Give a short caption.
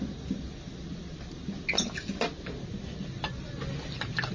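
Metal spoon clinking and scraping against a small ceramic bowl as a sauce is stirred: a run of sharp, irregular clicks.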